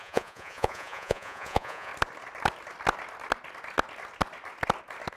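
Applause: a dense patter of hand clapping, with loud, close claps standing out about twice a second. It thins out near the end.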